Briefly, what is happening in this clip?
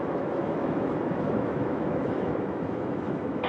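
Steady rushing noise of a jet airplane passing overhead.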